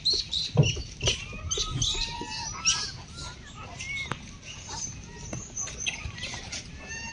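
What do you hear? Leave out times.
Dry fallen leaves crackling and rustling over and over, with many short chirping calls that rise and fall in pitch.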